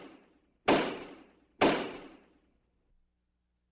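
Three loud, sharp impacts about a second apart, each dying away over about half a second with an echoing tail.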